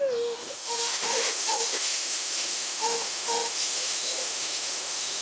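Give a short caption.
Garden hose spraying water onto a concrete kennel floor.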